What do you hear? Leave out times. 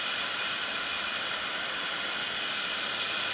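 Heat gun blowing a steady rush of hot air onto clear soda-bottle plastic wrapped around a pipe, heating the plastic so it frosts white like ice.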